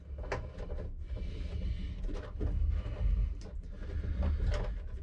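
Scattered plastic clicks and knocks of hands working the hose fittings and wiring at the base of a 12-volt live well / washdown pump, over a steady low rumble.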